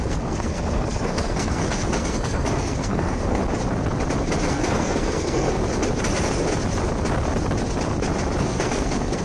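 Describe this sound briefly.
Passenger train running along the track, its wheels rattling and clacking on the rails with wind rushing past the open coach doorway.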